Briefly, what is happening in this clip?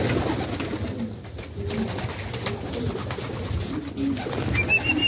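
Domestic pigeons cooing.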